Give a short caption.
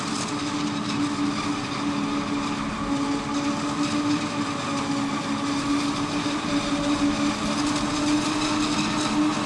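Claas Jaguar forage harvesters chopping maize: a steady heavy engine drone with a held whine of several tones on top.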